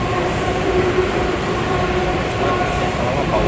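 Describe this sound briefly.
Mixed youth choir singing long held chords that shift slowly, over a heavy low rumble from the large hall.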